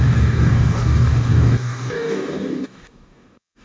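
Benchtop drill press running as it drills a hole in a small brass support bar; the motor's hum and the cutting noise stop about three seconds in.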